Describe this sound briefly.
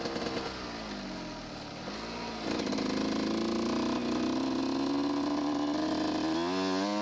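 1990 Honda CR125's single-cylinder two-stroke engine being ridden hard, its pitch climbing and dropping with throttle and gear changes.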